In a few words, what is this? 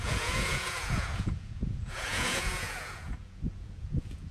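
chainsaw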